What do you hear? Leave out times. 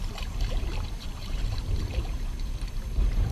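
Strong wind buffeting the microphone as a steady low rumble, with small waves washing against shoreline rocks and a few faint clicks.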